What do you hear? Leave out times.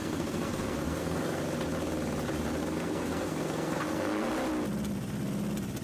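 Honda CB750's air-cooled inline-four engine running just after starting, its revs rising and falling a few times.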